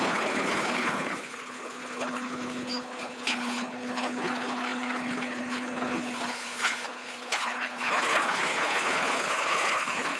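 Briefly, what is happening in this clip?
Pessa S1000 cement brick and block machine running.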